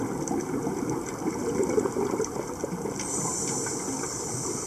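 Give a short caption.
Scuba regulator breathing underwater: three stretches of exhaled bubbles bubbling and crackling.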